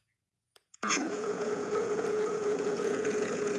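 A few faint clicks, then about a second in a steady noise with a constant hum starts suddenly and carries on.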